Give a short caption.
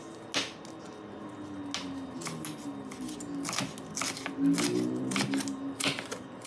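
Chef's knife slicing a red bell pepper into strips on a wooden cutting board.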